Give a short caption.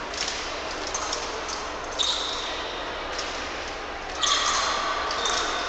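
Footsteps and shoe squeaks of fencers walking on the piste in a large sports hall.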